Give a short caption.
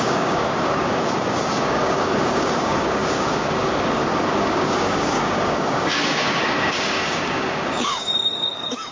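Steady, loud hum of a stationary InterCity 225 electric train's on-board equipment at the platform, under a train shed.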